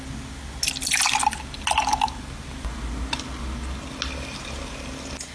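Milk being poured into an electric milk frother: two short splashing pours about one and two seconds in, then a single click near the end.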